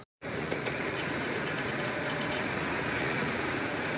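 After a brief gap just after the start, a sanitising tanker truck's engine-driven pump runs steadily, with the hiss of disinfectant spraying from its hose.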